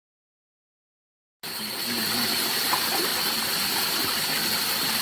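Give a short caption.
Steady rush of a small forest stream's running water, with a steady high-pitched drone of night insects over it and a few small knocks.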